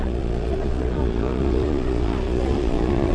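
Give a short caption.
City street traffic.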